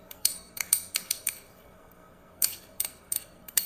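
Metal spoon scraping and clicking against a small ceramic bowl as thick tomato paste is scooped out onto chicken, in two runs of quick clicks.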